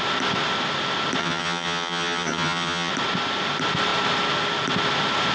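Computer mouse clicked about six times, most clicks a quick double tick of press and release, over a faint steady hiss with a thin high hum.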